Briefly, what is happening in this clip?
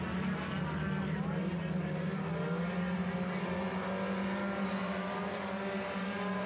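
A field of Hornet-class compact race cars running laps on a dirt oval, several engines heard at once. Their pitches rise and fall as the cars accelerate, lift and pass.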